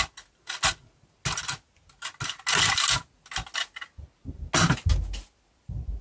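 LEGO Technic plastic parts clattering as the skip container's plastic chains are unhooked by hand and the container is lifted off the truck and set down. It is a run of irregular clicks and knocks, loudest about three and five seconds in.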